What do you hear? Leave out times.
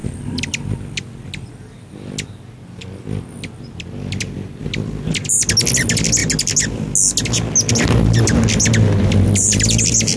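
Hummingbirds at a feeder calling.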